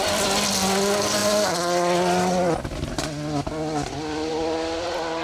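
Four-wheel-drive Volkswagen Polo rally car's engine at high revs under load as it passes on a loose gravel surface, with a hiss of tyres and gravel under it. The revs climb to their loudest about one and a half seconds in, drop sharply about two and a half seconds in, then pull steadily again at a lower pitch.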